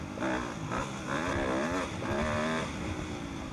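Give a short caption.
Yamaha YZ motocross bike engine, heard from on board, revving up and dropping back over and over as the rider accelerates, shifts and rolls off along the track. Sharp knocks and clatter from the bike are mixed in.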